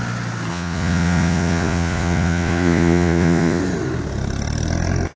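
Land Rover Defender 110's 200Tdi four-cylinder turbodiesel engine working under load while towing on a strap, its note rising twice as it is revved. The sound cuts off suddenly near the end.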